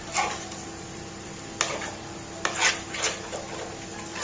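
A metal spoon stirring and beating a thick chickpea-lentil batter in a bowl, with a series of uneven scrapes and clinks of the spoon against the bowl.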